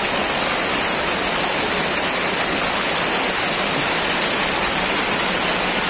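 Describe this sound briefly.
Steady rain falling on leaves and wet ground.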